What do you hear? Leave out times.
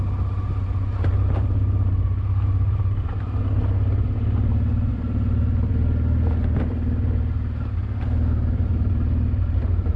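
Honda Transalp XL600V's V-twin engine running steadily under way, a continuous low rumble with light scattered clatter over the rough track.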